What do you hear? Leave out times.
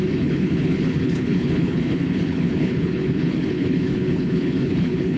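Cabin noise of a Boeing 787-8 taxiing: the jet engines running at low taxi power with a steady hum.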